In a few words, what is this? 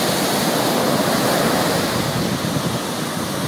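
ocean surf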